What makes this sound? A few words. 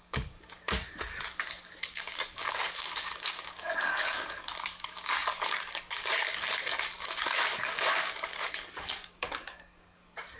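card pack wrapper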